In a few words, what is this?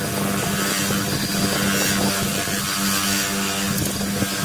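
bench grinder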